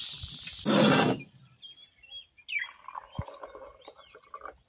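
Meat sizzling in a perforated pan over a wood fire, with a louder rush about a second in before the sizzle stops. Fainter short chirping sounds and a few clicks follow.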